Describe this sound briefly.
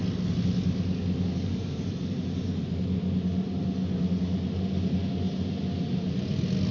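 Kubota DC-105X combine harvester's diesel engine running steadily: a continuous low drone that swells slightly a couple of times.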